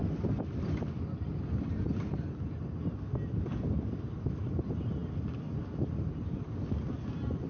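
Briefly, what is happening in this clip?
Passenger bus running along a road, heard from inside a seat by an open window: a steady engine and road rumble with wind rushing in.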